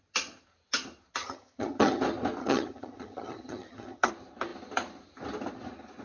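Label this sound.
spatula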